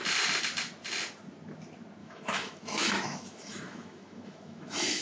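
Soft rustling and handling noises from a person shifting at a desk, in short bursts, with a single sharp click about three seconds in.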